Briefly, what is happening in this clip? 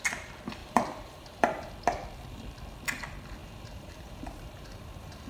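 Lion cub suckling milk from a feeding bottle's rubber teat.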